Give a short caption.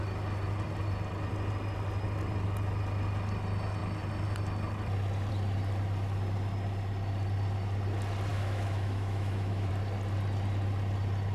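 A motorboat engine running steadily with a low hum over water noise.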